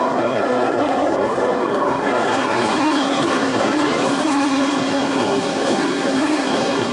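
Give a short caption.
Electric tractor's motor and drivetrain whining at a steady pitch while it drives along, with intermittent crackling of gravel under the tyres.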